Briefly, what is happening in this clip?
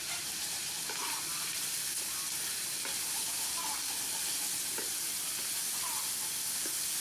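Sea snail and vegetables sizzling steadily in a frying pan as a wooden spatula stirs them, with a few sharp knocks of the spatula against the pan.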